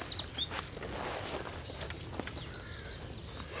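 A songbird singing: short runs of quick, high, falling whistled notes, one run at the start and another in the second half.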